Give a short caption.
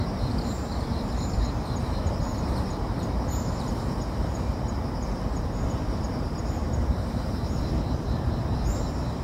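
Steady background noise with a low rumble and a few soft thumps, overlaid by faint trains of high, rapidly repeated chirps.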